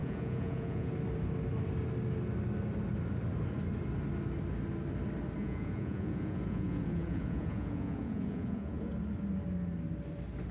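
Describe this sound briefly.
Sanos S215 bus, heard from inside, with its MAN D2866UH six-cylinder diesel and ZF Ecomat automatic gearbox.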